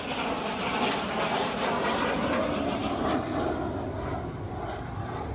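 T-33 jet trainer making a flyby, its turbojet giving a loud, steady rushing roar that swells, then eases slightly, before cutting off abruptly near the end.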